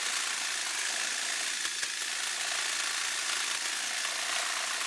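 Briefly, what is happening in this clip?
Handheld power saw running steadily while pressed against plastic paver molds, its vibration shaking air bubbles out of the freshly poured concrete.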